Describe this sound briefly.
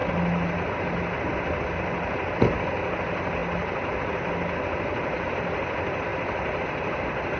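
Semi truck's diesel engine idling steadily.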